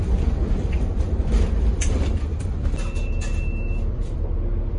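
Low, steady engine rumble of a double-decker bus heard from inside the cabin, with rattling clicks from the bus body and a short, thin high tone about three seconds in.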